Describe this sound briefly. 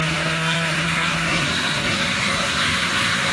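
An M1088 MTV tractor truck's diesel engine running as the truck drives slowly past. The engine's pitch steps up and down a few times as the revs change.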